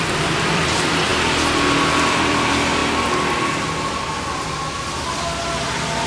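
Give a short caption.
A small pond fountain splashing steadily, its jet bubbling up through the water surface.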